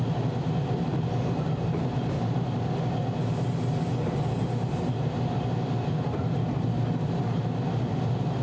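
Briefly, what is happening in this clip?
A 413 series electric multiple unit running along the line, heard from behind the driver's cab: a steady, loud rumble of wheels and running gear.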